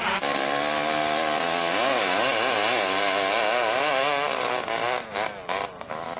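Racing longtail drag boat engine running at high revs, its pitch wavering rapidly up and down. Near the end the sound breaks up for a moment before an engine's pitch starts gliding again.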